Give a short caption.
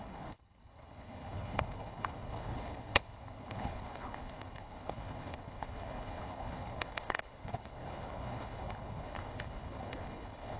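Wood campfire of logs and sticks burning, with scattered crackles and sharp pops over a steady background noise.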